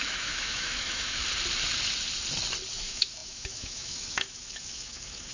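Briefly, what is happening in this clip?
A few loud knocks and handling sounds close to the microphone.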